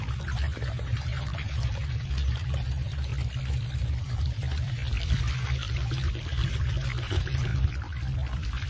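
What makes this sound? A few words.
pouring water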